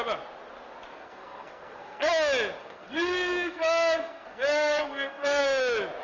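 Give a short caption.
A single voice shouting a run of about seven long, drawn-out cries in worship, each swelling and falling in pitch, the last two fainter.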